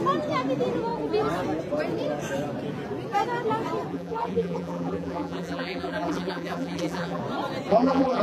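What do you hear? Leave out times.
Many people talking at once in a large hall: steady overlapping chatter with no single voice standing out.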